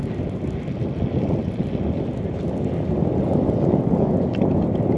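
Wind buffeting the microphone: a restless low rumble that gets louder about halfway through.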